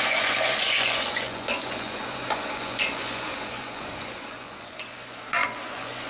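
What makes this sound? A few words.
cooking pot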